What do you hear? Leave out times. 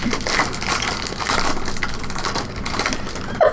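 Foil wrapper of a trading-card pack being torn open and crinkled.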